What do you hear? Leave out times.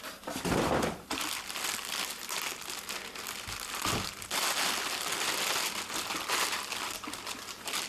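Plastic bag crinkling and rustling as it is pulled off a newly unboxed jobsite radio, with a few knocks from the cardboard box and the radio being handled.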